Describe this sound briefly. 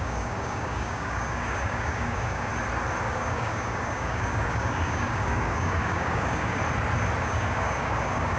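Insects chirping.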